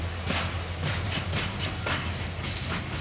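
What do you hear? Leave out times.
Freight train wagons rolling past: a steady clickety-clack of wheels over rail joints, with irregular knocks and rattles.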